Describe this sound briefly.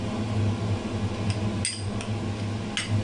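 A metal spoon tapping and scraping against a glass bowl and a ceramic plate: a scattered run of light clinks, over a steady low hum.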